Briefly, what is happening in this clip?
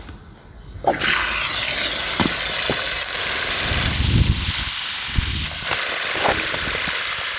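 A few knocks.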